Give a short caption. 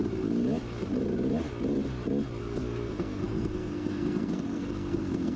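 Dirt bike engine being ridden with constant throttle changes, its pitch rising and falling again and again.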